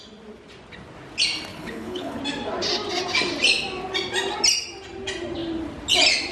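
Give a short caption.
Aviary finches giving short, high chirping calls over and over, several overlapping.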